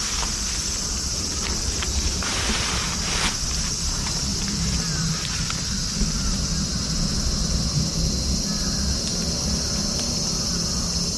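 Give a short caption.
Steady, high-pitched shrilling of an insect chorus, with many short faint chirps above a low background hum.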